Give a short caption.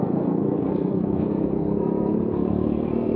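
Go-kart engine heard from the driver's seat during a race, its pitch climbing and falling again and again as the kart speeds up and slows into corners, with a few brief knocks.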